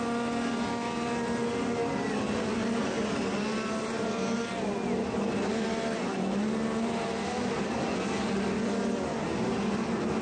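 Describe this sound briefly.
Several chainsaws revving at once, their engine notes overlapping and rising and falling as they are throttled up and let back down.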